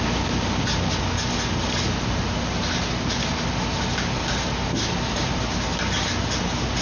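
Dry-erase marker writing on a whiteboard, faint, in short strokes with brief pauses between them.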